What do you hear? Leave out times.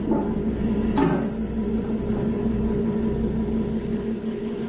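A vertical wood-cutting band saw running and cutting through an aluminium Honda K24 valve cover: a steady motor hum under the rasp of the blade. The blade runs too fast for metal.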